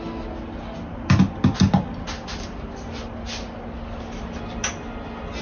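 Ceramic mug being hung upside down on an adhesive wall hook: a quick run of about four sharp clacks around one and a half seconds in.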